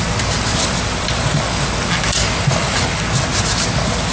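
Cotton cleaning patch rubbing over a Ruger SR9c's polymer pistol frame and rails: faint soft wiping with a few small clicks as the frame is handled, over a low steady hum.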